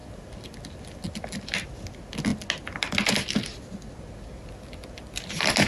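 Light clicking and tapping of plastic nail tips and long fingernails as tips are handled and pressed into the fingers of a silicone practice hand, in a few short bursts about one and a half, two and a half and five and a half seconds in.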